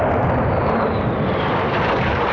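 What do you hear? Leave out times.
Fighter jet flying low past, its engines making a loud, steady rushing roar.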